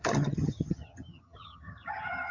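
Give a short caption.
Steel perforated ladle clattering against a steel plate and steamer pot as the steamed dumplings are moved across.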